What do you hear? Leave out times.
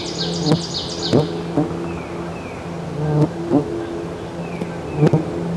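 An insect buzzing near the microphone, a steady low drone.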